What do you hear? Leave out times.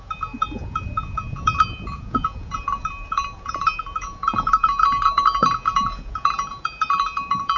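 Herd of goats moving over rocks, with a small metal bell on the herd clinking rapidly and continuously.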